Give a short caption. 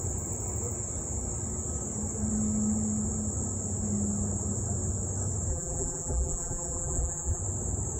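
Steady high-pitched chorus of insects such as crickets, with a low steady hum underneath.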